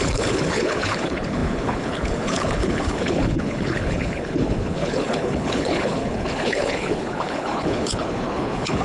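Sea washing and surging against a rocky shoreline, with wind buffeting the microphone, and two sharp clicks near the end, about a second apart.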